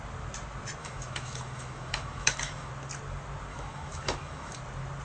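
Spoon and fork clinking and scraping on a plate of rice while eating: a few sharp clicks scattered through, one about halfway in the loudest, over a steady low hum.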